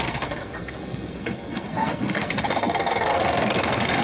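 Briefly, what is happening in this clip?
Backhoe loaders' diesel engines running under load while their backhoe arms dig.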